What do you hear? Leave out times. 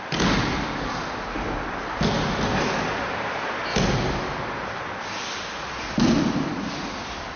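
Bodies landing on tatami mats as partners are thrown and take breakfalls.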